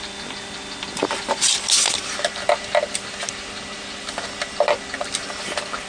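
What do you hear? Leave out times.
Intermittent clicks, taps and scrapes of a hot glue gun, plastic pipe clips and a plastic water pipe being handled against a skirting board, with a few louder scraping bursts spread through.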